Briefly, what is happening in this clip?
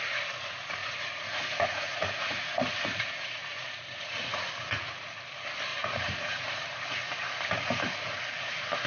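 Chunks of raw meat sizzling in a pot of fried spice masala as they are stirred with a spatula, with frequent knocks and scrapes of the spatula against the pot.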